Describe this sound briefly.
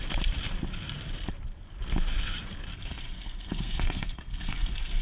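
Mountain bike riding fast down a dirt singletrack: tyres rolling on packed dirt with a steady low rumble, and frequent sharp rattles and knocks from the bike over bumps.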